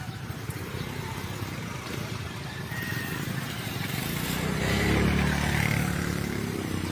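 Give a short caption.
Motorcycles and other road traffic passing through a street junction.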